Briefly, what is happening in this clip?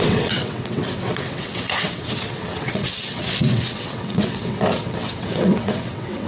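Sheet of printer paper crackling and rustling as fingers fold it and press and slide along the creases, in irregular crinkles and light taps.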